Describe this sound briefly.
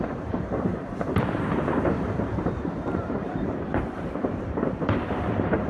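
Many fireworks going off across a city at once: a continuous rumble of distant bangs and crackling.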